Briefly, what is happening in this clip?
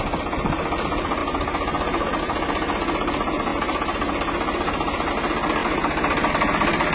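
Tractor engine running steadily.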